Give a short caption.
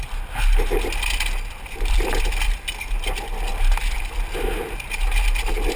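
Mountain bike rattling and its tyres rolling over a dry, rocky dirt trail at downhill speed, with wind buffeting the helmet camera's microphone as a steady rumble.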